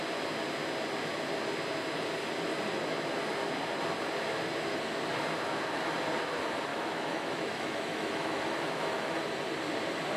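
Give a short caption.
Laser powder-bed metal 3D printer running.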